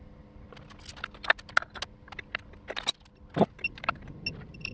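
Metal tools and parts clinking and clattering as they are handled, a run of irregular sharp clicks and knocks with a light metallic ringing in the second half.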